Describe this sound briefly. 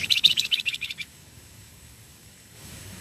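Caged flamboyan songbird singing: four loud bursts of fast, rapidly repeated high notes, with single short chirps in the gaps between them.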